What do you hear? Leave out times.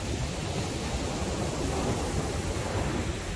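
Surf breaking on a sandy beach, mixed with wind on the microphone: a steady rushing noise with a heavy low rumble underneath.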